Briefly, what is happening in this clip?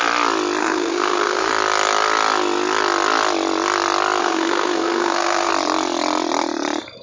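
Dirt bike engine heard close up from its own handlebars, running at low revs with a pulsing hum.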